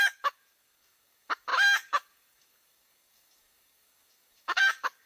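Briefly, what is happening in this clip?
Junglefowl hen calling.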